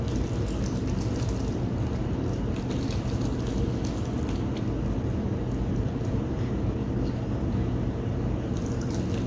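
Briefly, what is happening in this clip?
Broth poured from a frying pan into plastic meal-prep containers, with light clinks of cookware and utensils over a steady low hum. One sharp clink.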